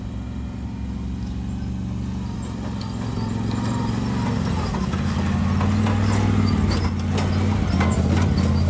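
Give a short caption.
Vintage flat-fender Jeep engine running.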